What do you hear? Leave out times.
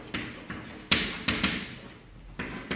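Chalk writing on a chalkboard.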